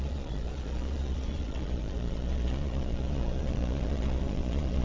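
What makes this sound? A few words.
car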